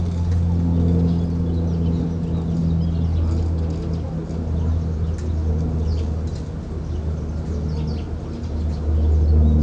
Park near Monastery, Dzerginsk
Dzerginsk, park near monastery